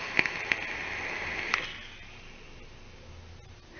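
Air drawn through a USV RDA's airflow slots during an inhale on a squonk mod, with the airflow closed down to only the middle section. It is a faint, smooth hiss with a few small clicks, and it stops about two seconds in.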